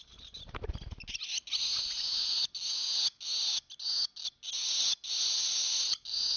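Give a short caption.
Male barn swallow singing hard at close range on the nest.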